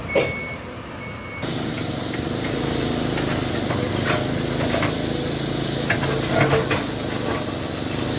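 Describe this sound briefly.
Heavy construction machinery running.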